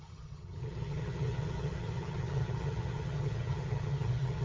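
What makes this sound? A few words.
motorcycle engine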